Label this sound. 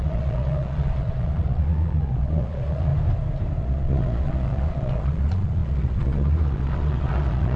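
boat engine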